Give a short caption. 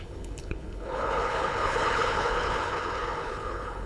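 A woman breathing audibly.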